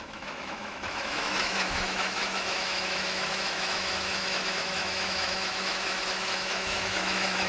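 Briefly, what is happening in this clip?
Countertop blender running on a liquid load of sautéed spinach and coconut milk, puréeing it into a green sauce.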